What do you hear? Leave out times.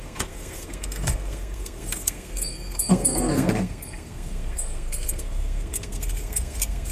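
Inside a Tata Zest's cabin while it drives in rain: a steady low rumble of the car running, with scattered light clicks and rattles.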